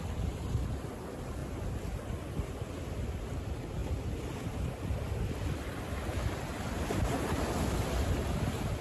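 Sea waves breaking and washing ashore, with wind buffeting the microphone. The surf swells louder about seven seconds in.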